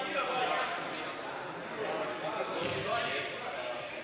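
Several people talking at once in a large echoing sports hall, their voices overlapping into indistinct chatter, with one brief louder sound about three seconds in.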